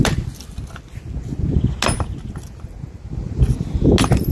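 Hatchet splitting a small block of hickory into chunks: three sharp strikes about two seconds apart.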